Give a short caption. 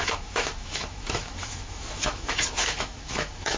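A tarot deck being shuffled by hand: a steady run of quick, irregular card clicks and slaps.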